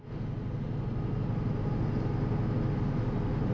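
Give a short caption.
Steady drone of a semi truck's engine and road noise inside the cab while driving.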